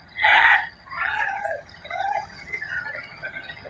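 High-pitched human voices yelling. One loud shout comes about half a second in, followed by several quieter calls and shrieks.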